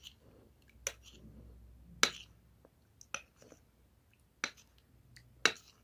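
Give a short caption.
Metal spoon clinking against a ceramic bowl while stirring a liquid mixture.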